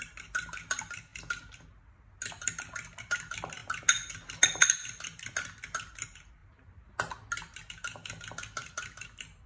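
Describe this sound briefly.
A fork beating duck eggs in a ceramic bowl: rapid clinking of the fork against the bowl in long runs, with short pauses between them. Before that, a few knocks of a cleaver chopping on a wooden board.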